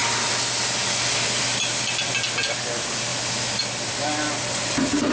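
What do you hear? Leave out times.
Marinated meat sizzling in a hot pan as it is stirred.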